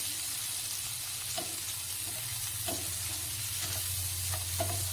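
Chopped onions and tomatoes sizzling in butter and oil in a nonstick kadhai, with a spatula stirring and scraping, knocking the pan several times. The masala is at the stage where the onion and tomato start to release their oil.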